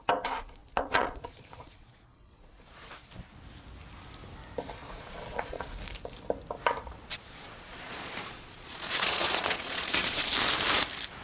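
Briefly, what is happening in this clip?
A chef's knife cutting a red bell pepper on a wooden cutting board.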